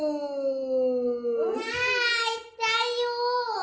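A young girl's long, drawn-out wailing cry at the sourness of a lemon: one held cry slowly falling in pitch, then a second, louder one about two seconds in, broken once briefly.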